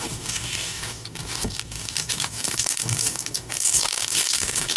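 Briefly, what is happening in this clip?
Foil trading card pack wrapper being torn open and crinkled in the hands.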